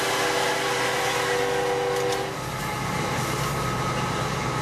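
Cab noise of a moving diesel freight locomotive: steady low engine rumble and rolling noise. A steady two-note tone sounds over it and stops about two and a half seconds in.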